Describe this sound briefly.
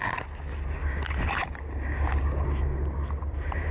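Wind buffeting the microphone as a steady low rumble.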